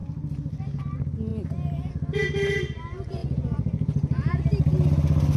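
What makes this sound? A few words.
motorcycle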